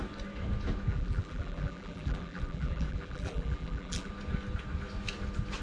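Close-up chewing and mouth sounds of a person eating grilled chicken and rice by hand, with a few sharp smacks and clicks over a steady low rumble and hum.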